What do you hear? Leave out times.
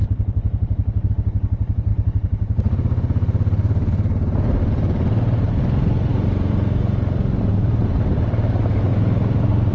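ATV engine running steadily while the machine rides along a snow trail.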